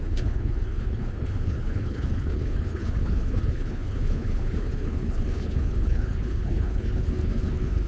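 Steady low outdoor rumble with a faint steady hum underneath; no single event stands out.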